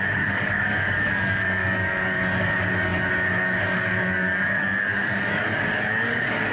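Snowmobile engine running steadily while the sled is ridden at an even speed, with a constant high whine above the engine note.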